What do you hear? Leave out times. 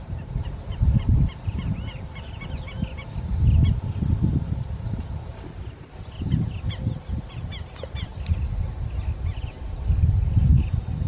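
Rural outdoor ambience: a steady high-pitched insect drone, with birds calling in runs of quick chirped notes several times. Low gusts of wind buffet the microphone throughout.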